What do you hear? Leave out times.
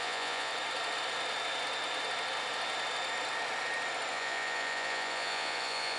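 Electric mitre saw running with a high whine, its blade cutting through a wooden plank.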